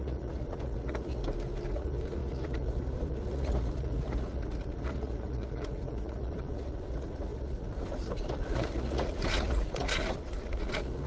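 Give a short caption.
Vehicle engine running steadily at low speed, its pitch rising and falling with the throttle, heard from inside the cabin. Knocks and rattles come throughout as the vehicle jolts over the ruts of a dirt track.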